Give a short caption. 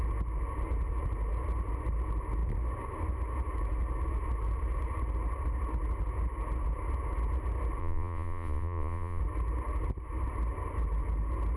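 Wind buffeting the microphone of a handlebar-mounted GoPro on a moving road bicycle: a loud, steady rumble.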